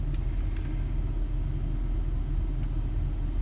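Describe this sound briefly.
Ford F-350 pickup's engine idling, a steady low rumble heard from inside the cab.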